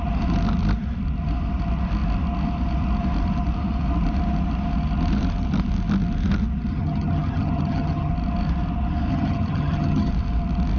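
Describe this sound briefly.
Wind rushing over a GoPro HERO 7 Black's microphone and road-bike tyres rolling on asphalt on a descent at about 37 km/h, on Roval Rapide CLX 50 carbon wheels. A steady high hum runs under the rush.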